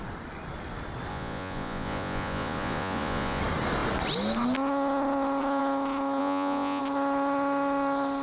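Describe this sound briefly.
Air rushing over a model aircraft's onboard microphone, growing steadily louder.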